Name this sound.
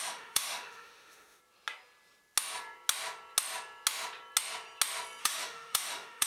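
hand impact driver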